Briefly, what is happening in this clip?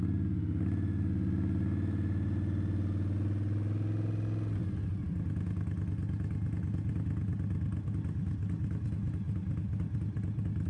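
Motorcycle engine running steadily under way, a continuous low rumble.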